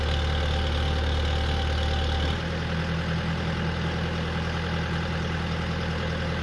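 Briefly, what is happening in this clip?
WZ15-10 backhoe loader's diesel engine running while the rear backhoe arm is worked.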